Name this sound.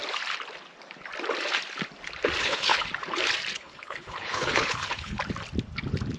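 lapping water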